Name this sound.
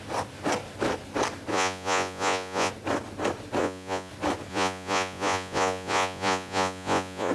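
grooming brush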